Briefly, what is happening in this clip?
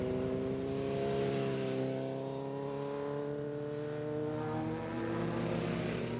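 Motorcycle engines passing one after another through a hairpin bend: each engine's pitch drops off going into the turn and rises again as the rider accelerates out. The sound changes abruptly from one bike to the next.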